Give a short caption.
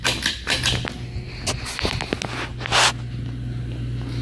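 Harbor Breeze Woodbridge 52-inch ceiling fan running with a steady low hum.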